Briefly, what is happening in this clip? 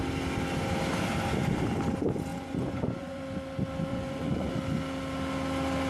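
Bobcat T770 skid steer's Kubota V3800 four-cylinder turbo diesel running steadily, with a steady whine over the engine note.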